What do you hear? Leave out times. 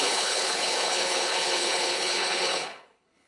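Braun hand blender's chopper attachment grinding coarse brown cane sugar.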